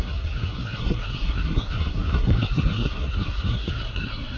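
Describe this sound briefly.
A large flock of seagulls calling continuously, many short, overlapping calls at once, over a constant low rumble.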